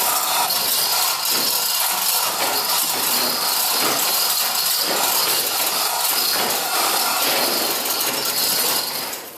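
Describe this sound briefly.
Hand chain of a manual chain hoist rattling and clinking steadily as it is pulled hand over hand, hoisting a heavy load.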